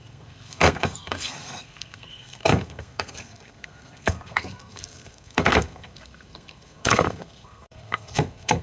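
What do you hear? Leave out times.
Heavy cleaver striking a thick wooden chopping block, chopping shallot and lemongrass.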